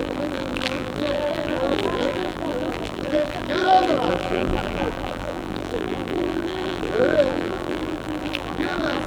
Berlin: Vermessungspunkt Maybachufer / Bürknerstraße - Klangvermessung Kreuzkölln ::: 06.10.2012 ::: 03:19